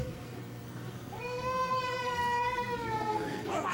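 A young child's high-pitched voice making one faint, drawn-out cry of about two seconds that sags in pitch at the end, followed by a short gliding call near the end.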